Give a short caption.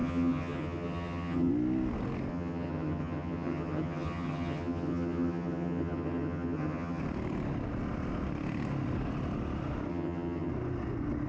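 Quad bike engine running while riding, its pitch rising and falling with the throttle.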